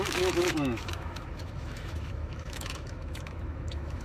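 A man makes a short, falling vocal sound in the first second, then chews a taco with faint crunches over the steady low rumble of a car cabin.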